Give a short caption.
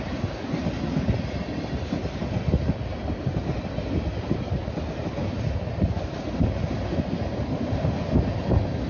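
Freight train tank cars rolling past: a steady rumble of steel wheels on rail, with irregular sharp clicks and knocks as the wheels pass over the rail joints.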